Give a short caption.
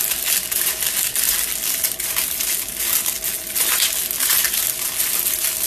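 Small plastic bags of diamond painting drills crinkling continuously as they are handled and sorted.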